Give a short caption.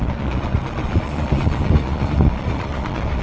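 A passenger train hauled by a D20E diesel locomotive passing close by, its wheels clattering over the rail joints in an uneven run of knocks.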